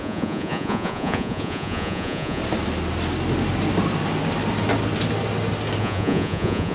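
A moving double-decker bus heard from inside: a steady low running hum, stronger from about two and a half seconds in, under road noise and scattered rattles and clicks from the body and fittings.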